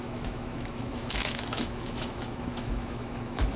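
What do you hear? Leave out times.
Trading cards and foil pack wrappers being handled.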